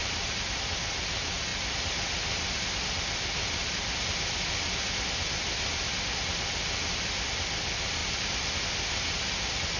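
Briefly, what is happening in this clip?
A steady, even wash of hiss-like noise with faint held tones underneath, unchanging throughout: a noise passage in a screamo/post-rock album recording.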